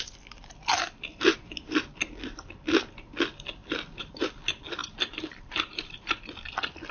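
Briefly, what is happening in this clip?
Close-miked eating of spicy tteokbokki and fried sides: crisp crunching bites and steady chewing, with a few louder bites spread through.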